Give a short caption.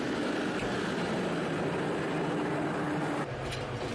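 John Deere baler running, a steady mechanical clatter from its pickup and works.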